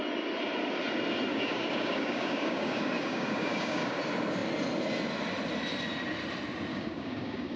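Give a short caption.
Four-engine Boeing 747 freighter's jet engines at takeoff power as it climbs out close by: loud rushing jet noise with a whine that slides down in pitch.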